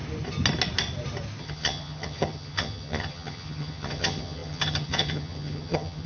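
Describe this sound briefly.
A 36 mm steel open-end spanner clinking against a tractor's front-wheel hub nut as it is fitted, turned and refitted to tighten the nut, in short irregular metallic clicks over a steady low hum.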